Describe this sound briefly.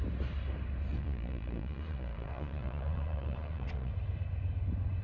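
Diesel freight locomotives at the head of a loaded coal train running, a steady low drone.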